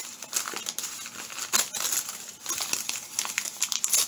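Newspaper wrapping crinkling and rustling as it is pulled open and peeled off a plant, in a run of quick, irregular crackles.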